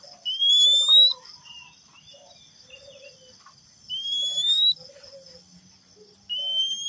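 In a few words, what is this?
magpie-robin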